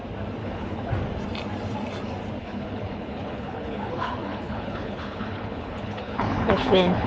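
Steady street background noise with people's voices mixed in, and a voice speaking up near the end.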